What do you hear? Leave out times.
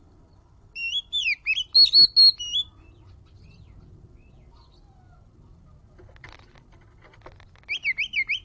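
Oriental magpie-robin singing: short, loud phrases of rapid, repeated up-and-down whistled notes with pauses between them.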